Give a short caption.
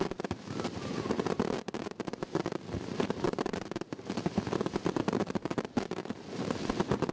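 Fireworks display: shells bursting and crackling stars going off in a dense, continuous run of sharp bangs and crackle, the level rising and falling with each volley.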